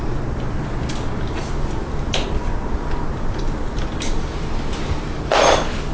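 Light metallic clicks and clinks from a bicycle chain and rear derailleur being handled, with one louder ringing clink about five and a half seconds in.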